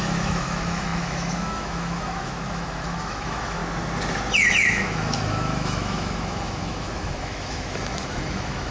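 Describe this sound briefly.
Passing road traffic.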